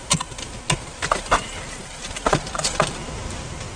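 A few faint, sharp clicks and taps, irregularly spaced, from a small Torx screwdriver and its screws being worked against a laptop's metal bottom cover; the loudest click comes near the end.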